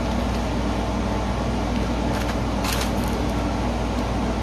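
Steady low hum of room noise, with two faint short rustles of plastic-sleeved nail sticker sheets being handled about halfway through.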